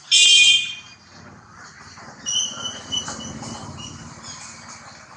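Infant macaque giving one short, loud, high-pitched squeal about half a second in, followed a couple of seconds later by fainter high, thin chirps.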